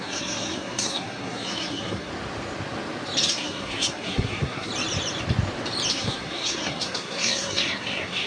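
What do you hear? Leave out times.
Budgerigars chirping.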